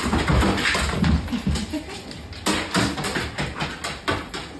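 A dog's paws thumping and clicking on a treadmill deck: a run of irregular footfalls and knocks as it climbs onto the treadmill and walks on the belt.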